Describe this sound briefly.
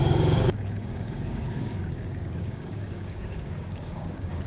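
Low rumble of motor vehicles, changing abruptly a few times.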